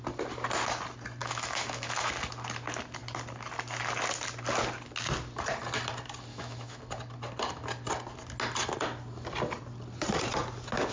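Trading-card pack wrappers crinkling and rustling as they are handled and torn, in a run of irregular rustles and small clicks.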